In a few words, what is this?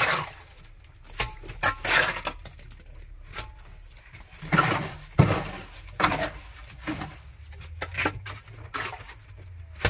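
hand tools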